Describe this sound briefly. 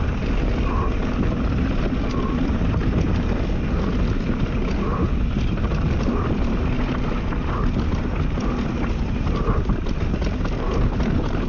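Steady wind rush over the camera microphone mixed with the rolling noise of a mountain bike's tyres on dirt and loose gravel.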